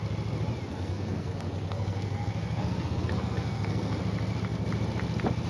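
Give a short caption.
Steady low engine hum from the vehicle carrying the camera as it paces a runner along the road.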